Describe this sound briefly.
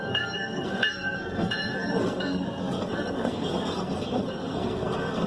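Ontario Northland diesel locomotive pulling into a station.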